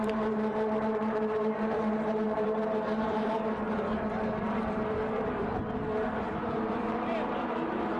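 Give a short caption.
A steady engine drone holds one pitch.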